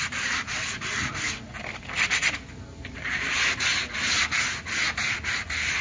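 Hand sanding with a small piece of sandpaper, shaping hardened white putty on a painted MDF cabinet door. Quick back-and-forth rubbing strokes come about three a second, with a short pause about three seconds in.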